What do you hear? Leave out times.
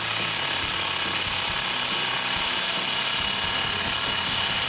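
Milwaukee Fuel cordless power tool running on the nut of an exhaust band clamp, tightening it down.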